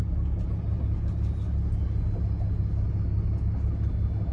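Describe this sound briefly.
Pickup truck's engine and road noise heard from inside the cab as it rolls slowly: a steady low rumble.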